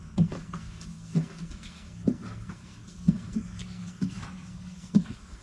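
Footsteps of a person walking down a train carriage's aisle, soft low thumps at about one step a second, with a low steady hum behind them.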